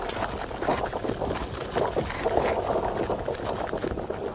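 Dense crackling and rustling made of many small clicks: ants scurrying and dragging prey over soil.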